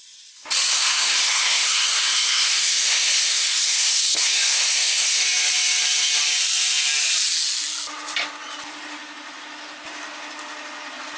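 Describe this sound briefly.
A run of woodworking power-tool sounds as pine boards are cut, including a bandsaw running through a pine board.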